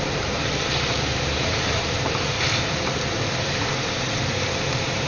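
Chopped vegetables sizzling in a frying pan as they are stir-fried and tossed with a spatula, over a steady low hum. The sound cuts off suddenly near the end.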